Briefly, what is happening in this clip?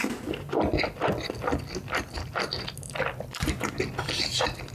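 Close-miked mouth sounds of instant noodles being eaten.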